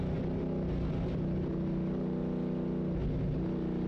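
Race car engine under power, heard loud from inside the cockpit. Its note sags slightly about three seconds in, then climbs again as the revs rise.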